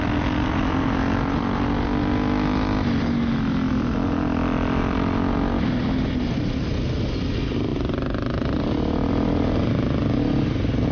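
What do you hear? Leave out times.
Honda XR Tornado dirt bike engine running while ridden.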